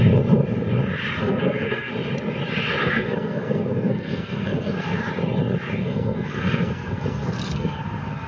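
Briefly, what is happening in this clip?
Gulfstream G550 business jet's twin Rolls-Royce BR710 turbofans running at taxi power as the jet turns and rolls slowly: a steady jet whine and hiss over a low rumble.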